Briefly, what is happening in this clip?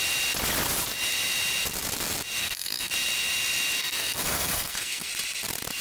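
An angle grinder grinding metal.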